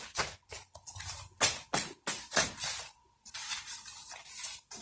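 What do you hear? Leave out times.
A deck of tarot cards being shuffled by hand.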